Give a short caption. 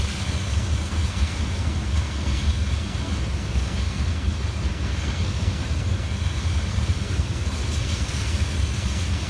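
Loaded ethanol tank cars of a freight train rolling past: a steady low rumble of steel wheels on the rails.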